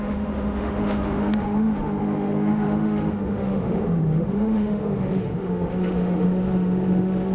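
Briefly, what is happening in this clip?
Honda Civic race car's four-cylinder engine heard from inside the cabin, running hard on track.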